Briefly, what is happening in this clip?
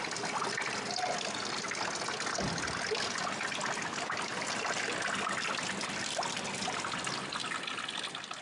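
Water from a stone fountain trickling and splashing into its basin, a steady spatter of small drops.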